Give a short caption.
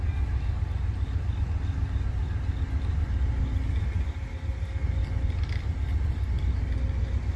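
Freight train passing: a steady low rumble with a faint steady hum above it.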